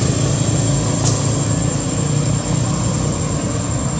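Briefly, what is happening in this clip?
Steady outdoor background noise: a constant low rumble with a thin, steady high-pitched whine over it.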